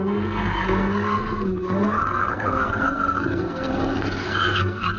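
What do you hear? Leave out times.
Infiniti G35 Coupe drifting: its tyres squeal through repeated slides while its 3.5-litre V6 engine rises and falls in revs, heard from inside the car.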